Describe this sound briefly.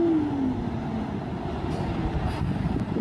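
A 2014 International ProStar tractor's N13 diesel engine pulling away.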